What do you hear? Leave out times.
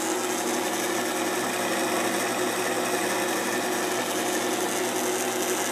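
Electric sewing-machine motor belt-driving spinning spheres on bearing-and-shaft assemblies: a steady whirring hum with a whine.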